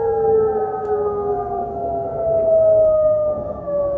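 Outdoor tsunami warning siren wailing, a sustained multi-tone wail that slowly falls in pitch. It is sounding the tsunami warning for the area.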